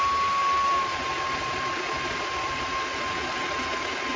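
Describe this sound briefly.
Mini lathe running with a steady high motor whine while a tailstock drill bores into the spinning workpiece.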